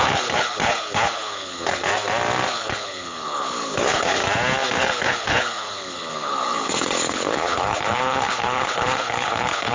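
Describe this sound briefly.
Stihl 070 two-stroke chainsaw cutting into the base of a large tree, the engine running at high revs under load with its pitch sagging and recovering as the chain bites into the wood. It eases off to a lower pitch for short spells between passes.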